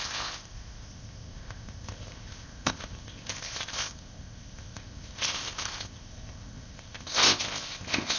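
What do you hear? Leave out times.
Dry leaf litter rustling and crackling in short, scattered bursts as fingers pick small mushrooms from the forest floor.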